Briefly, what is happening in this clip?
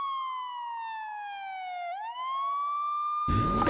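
Emergency-vehicle siren wailing.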